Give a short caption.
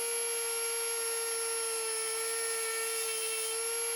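Dremel rotary tool with an abrasive cut-off wheel running at a steady high whine while cutting through a steel-coil throttle outer cable, its pitch sagging slightly now and then as the wheel bites.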